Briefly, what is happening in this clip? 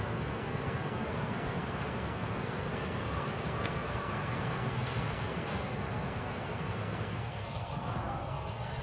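New York City subway train running past on outdoor track: a steady noise of wheels and running gear on the rails.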